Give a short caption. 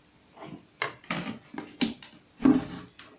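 Knocks and clicks from the wooden back panel of a small home-theater subwoofer cabinet being unscrewed and pulled free.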